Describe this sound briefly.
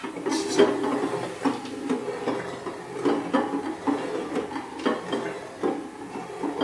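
Glass and stainless-steel pot lids spinning and wobbling on their rims on a wooden tabletop, a continuous rolling rattle with occasional sharp clinks.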